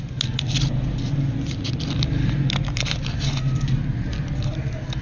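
Wrapper of a chewy stick lollipop crinkling and crackling as it is peeled open: two sharp snaps about half a second in, then a run of small crackles. A steady low hum runs underneath.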